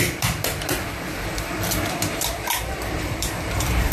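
Eggshell cracked and broken apart by fingers: a run of irregular sharp clicks and snaps as the shell is opened to separate the yolk from the white.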